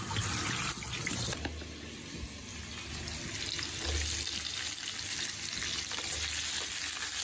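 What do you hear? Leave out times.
Halved potatoes frying in hot oil in a kadai: a steady, loud sizzle, with a few knocks from the pan and spatula.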